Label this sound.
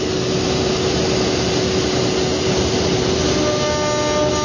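CNC router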